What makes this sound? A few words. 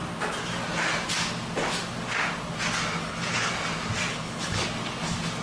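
exercise breathing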